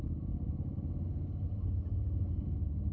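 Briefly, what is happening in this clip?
Honda NC700's 670 cc parallel-twin engine running at low speed, its pitch rising and falling with the throttle over a steady low rumble.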